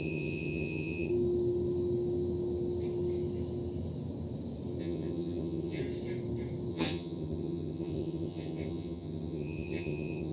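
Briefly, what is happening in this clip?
Steady high-pitched cricket chorus over a constant low machine hum and rumble.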